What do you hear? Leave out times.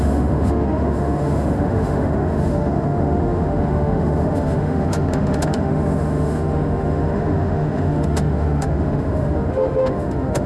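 Steady road and engine noise heard from inside a moving car, with a deep rumble that swells several times. A car horn sounds.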